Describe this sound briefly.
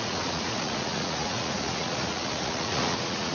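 Muddy stream in spate, its fast floodwater rushing in a steady, unbroken hiss.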